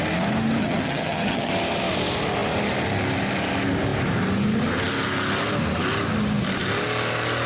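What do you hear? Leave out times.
Square-body Chevy mega mud truck's engine revving hard, its pitch climbing and dropping again and again as the tyres churn through a mud bog, with the hiss and splatter of flung mud and water throughout.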